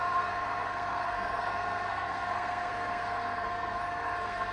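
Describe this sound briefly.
Vibratory sheet-pile hammer and its hydraulic power pack running.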